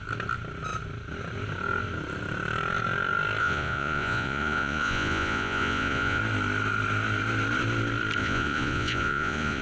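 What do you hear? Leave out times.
Dirt bike engine running as it is ridden, rising and falling with the throttle, with stones clattering under the tyres and a steady high whine throughout.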